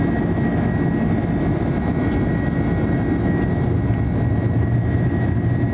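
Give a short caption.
Airbus A330-200's jet engines at takeoff thrust, heard from inside the cabin over the wing: a loud, steady noise with a high whine, as the airliner climbs out just after liftoff.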